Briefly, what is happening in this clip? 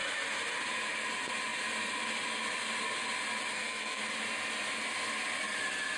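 A woodworking machine's motor running steadily in the workshop, a constant whirring hiss with a faint steady whine.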